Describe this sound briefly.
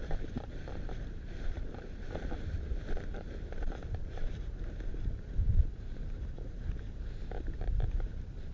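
Wind rumbling on a handheld microphone, with footsteps swishing and crunching through tall dry grass in an uneven walking rhythm.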